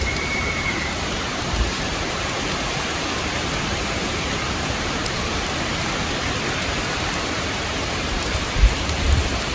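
Steady, even hiss of forest ambience with a single short high whistled note just after the start. There are a few low bumps, the loudest near the end.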